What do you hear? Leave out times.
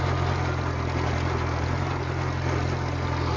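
Case 310 crawler dozer's engine running at a steady speed as the machine pushes a blade-load of sand across the ground.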